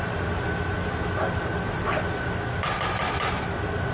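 A spatula stirring thick creamy pasta in a metal pot, knocking against the pot in a quick run of four or five clicks about three seconds in, over a steady low hum.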